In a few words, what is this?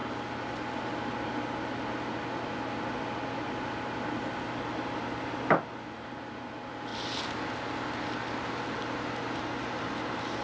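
bottle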